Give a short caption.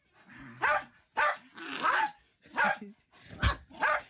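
Dog barking in rough play, about ten sharp barks at irregular intervals.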